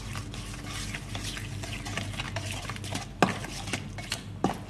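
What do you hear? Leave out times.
A metal spoon stirring and scraping a thick spice marinade around a stainless steel bowl, with a few sharper clinks of spoon on bowl. A steady low hum runs underneath.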